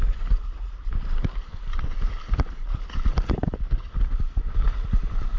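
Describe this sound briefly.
Water splashing and sloshing around a stand-up paddleboard and its paddle, over a low wind rumble on the camera microphone.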